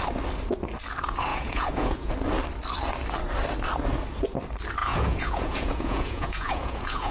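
Close-miked crunching and chewing of a mouthful of crisp shaved ice, with many irregular sharp crunches.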